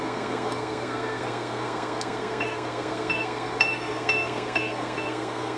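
Tongs clinking lightly against the rim and side of a cooking pot while tofu blocks are turned in simmering broth: about six small taps, each with a short ring, a few seconds in. A steady low hum and hiss run underneath.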